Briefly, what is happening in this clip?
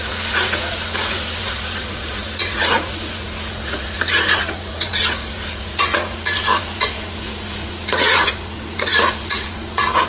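Onions, vegetables and freshly added spice powders frying in an aluminium pot, stirred with a metal spoon.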